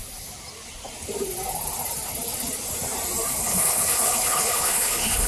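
Honeybees buzzing close by: a steady pitched hum that starts about a second in and grows louder.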